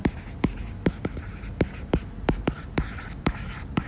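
Stylus tip tapping and clicking on an iPad's glass screen while handwriting words and digits: a quick, irregular run of light clicks, about three a second.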